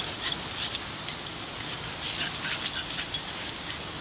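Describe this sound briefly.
Two wire fox terriers play-tussling on leashes: dog whimpers and yips over many quick clicks and scuffles.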